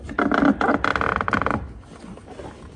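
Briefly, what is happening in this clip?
Hand-handling noises of cable plugs and wiring in a motorhome's toilet-cassette compartment: scattered small plastic clicks and knocks.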